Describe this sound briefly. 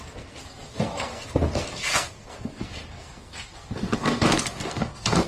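Knocks and thuds of a bag and plastic storage bins being set down and shifted on a moving truck's cargo floor, with boot steps on the deck.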